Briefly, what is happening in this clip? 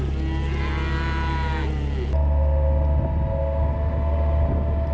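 Calves mooing a few times over the steady hum of a ride-on calf milk cart's motor. The motor keeps running as the cart drives on.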